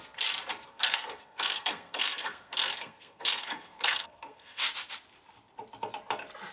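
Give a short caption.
Ratchet socket wrench clicking stroke after stroke as a suspension bolt is turned.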